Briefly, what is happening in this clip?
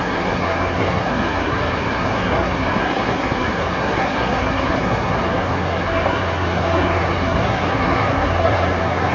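Passenger ferry under way on the river: its engine gives a steady low drone, over an even background hiss.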